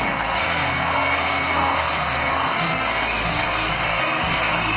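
Electric hand mixer running steadily, its beaters churning a thick, crumbly coconut biscuit dough in a glass bowl: a loud motor whirr with a high whine that rises slightly about three seconds in. It cuts off suddenly at the end.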